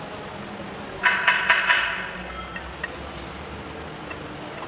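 A quick run of about five sharp metallic clinks, about a second in, from a socket wrench on a long steel extension being worked on the cylinder head of a two-cylinder Kubota Z851 diesel.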